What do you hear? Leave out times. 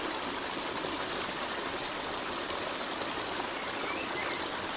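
Steady rush of a flowing stream.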